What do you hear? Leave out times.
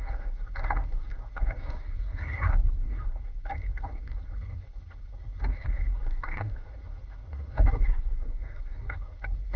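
Open-sea ambience aboard a small wooden outrigger boat: wind rumbling on the microphone and water splashing and slapping against the hull and outriggers in irregular bursts.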